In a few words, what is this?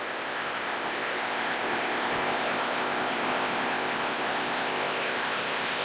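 river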